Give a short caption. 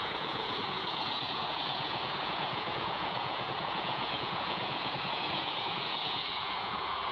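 Indian Railways WDM-3A diesel-electric locomotive hauling a passenger train through a station at speed.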